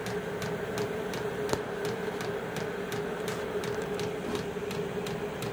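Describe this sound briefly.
Vevor 5 kW diesel air heater running on its lowest setting.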